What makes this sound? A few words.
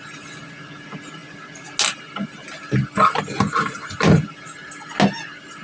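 tool handling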